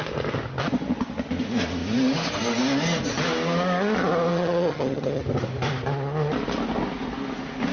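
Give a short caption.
Rally cars, among them Škoda Fabias and a Volkswagen Polo, passing one after another at full throttle. Each engine revs up through the gears, its pitch climbing and dropping back at every shift, with loud passes following each other all through.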